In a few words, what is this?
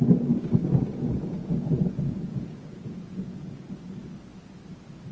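thunder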